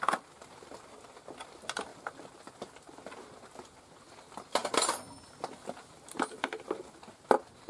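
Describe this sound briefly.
Scattered small clicks and knocks of parts and tools being handled on a chainsaw.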